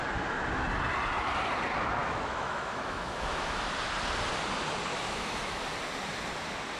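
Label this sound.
wind noise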